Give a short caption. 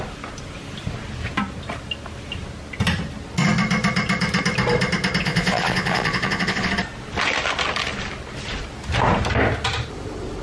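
Handling sounds at a stainless steel kitchen sink as mushrooms and small vegetables are put into a wire mesh strainer.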